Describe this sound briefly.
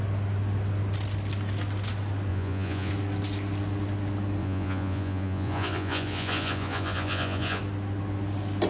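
Kitchen handling sounds of a wrap being made and plated: paper rustling as a paratha wrap is rolled.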